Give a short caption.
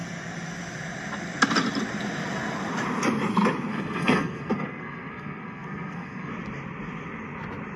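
LEGO passenger train running past on plastic track, with a high squeal in the first moment.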